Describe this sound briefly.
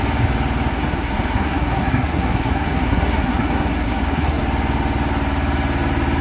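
IHI IS-010A mini excavator's two-cylinder Isuzu S2K70C diesel engine running steadily while the boom and arm are worked.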